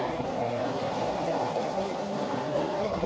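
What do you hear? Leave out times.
Seibu 6000 series electric train pulling into the station platform.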